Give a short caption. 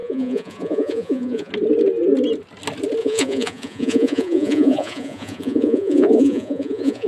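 Domestic pigeons in a loft cooing over one another in rolling, warbling coos.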